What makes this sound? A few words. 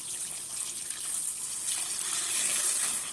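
water spray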